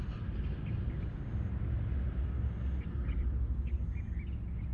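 Steady, fairly loud low rumble of an open-air field recording, with a few short bird chirps, mostly in the second half.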